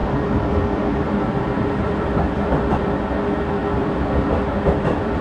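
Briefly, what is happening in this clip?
Running noise inside a JR East 215 series double-decker electric train: a steady rumble and hum, with occasional clicks of the wheels over rail joints.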